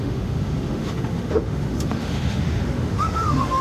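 Wind buffeting the microphone, a steady low rumble. Near the end comes a short wavering whistle that rises and falls twice.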